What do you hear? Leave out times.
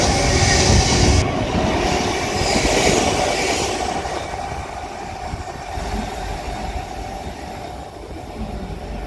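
West Midlands Railway Class 730 electric multiple unit running along the line through the station: a loud rush of wheels on rail and air with a steady electric hum.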